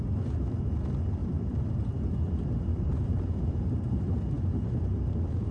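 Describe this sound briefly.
Cabin noise of an Embraer ERJ-145 taking off.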